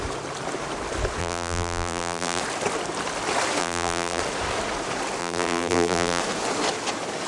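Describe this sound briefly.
Wind blowing on the microphone over the steady wash of choppy sea and waves.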